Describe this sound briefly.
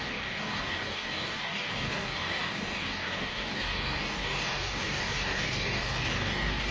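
Steady patter and trickle of water in shallow aquarium tanks.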